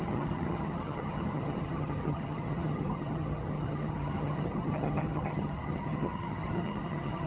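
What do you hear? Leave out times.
Running noise of a JR East electric commuter train at about 110 to 120 km/h, heard from inside the car: wheels on the rails making a steady rumble, with an even hum running through it.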